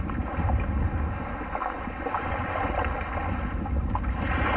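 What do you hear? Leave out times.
Wind buffeting the microphone, with the steady drone of a distant ski boat's engine as it tows a water skier across the bay.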